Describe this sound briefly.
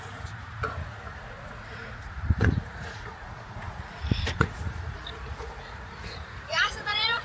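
Low, uneven rumble of wind on the microphone.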